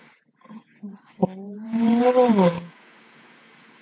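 A woman's wordless, drawn-out vocal sound lasting about a second and a half. It starts suddenly and holds its pitch, rising slightly before falling away at the end, and turns loud and rough in its second half.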